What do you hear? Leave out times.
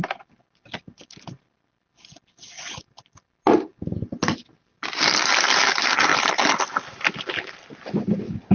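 Plastic trading-card pack wrappers crinkling and being torn open by hand, with clicks of cards and packaging being handled.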